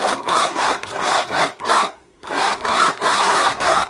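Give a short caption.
Hand meat grinder driven by an electric drill, its auger crunching through garlic scapes in a dense, rapid grinding noise.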